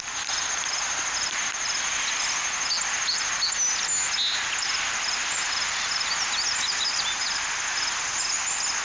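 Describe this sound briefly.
Crickets and other insects singing in a grassy field: a steady high trill.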